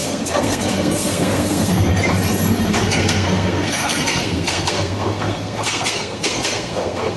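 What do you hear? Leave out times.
Bangladesh Railway intercity train passing close at speed.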